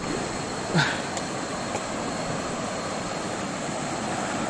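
Fast-flowing river running over rocks and rapids: a steady rushing noise.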